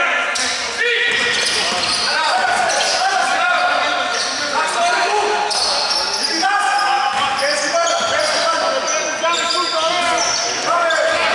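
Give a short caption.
Basketball game sounds in a gym: overlapping shouting voices of players and spectators, continuous throughout, with a basketball bouncing on the hardwood court.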